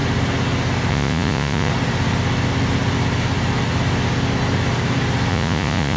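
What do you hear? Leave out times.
Steady low mechanical hum, unchanging throughout, like a running fan or air-handling unit.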